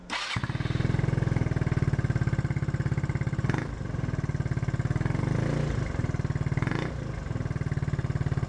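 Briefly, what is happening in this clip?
Yamaha Cygnus X SR scooter's 125 cc single-cylinder four-stroke engine, breathing through an Over Racing stainless and carbon aftermarket muffler.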